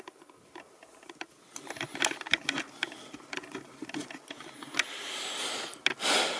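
Footsteps and scuffing on a hard floor: a run of irregular clicks and taps that grows denser about one and a half seconds in, then a louder rustling scrape near the end.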